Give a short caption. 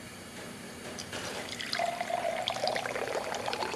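Water poured steadily into a container, filling it.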